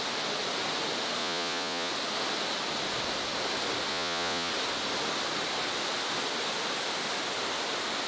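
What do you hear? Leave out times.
Waterfall: water pouring and crashing in a steady, unbroken rush.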